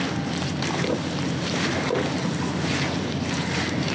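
Hands squeezing and mixing wet, gritty cement in water in a plastic tub: wet squelching and sloshing with small gritty crackles, and one sharper, louder squelch about two seconds in.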